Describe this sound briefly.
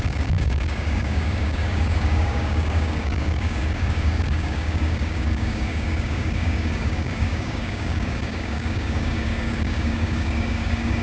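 Bus engine and road noise heard from inside the driver's cabin while cruising, a steady low rumble with a faint high whine over it.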